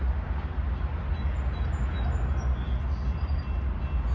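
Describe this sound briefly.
Steady low rumble of diesel locomotive engines.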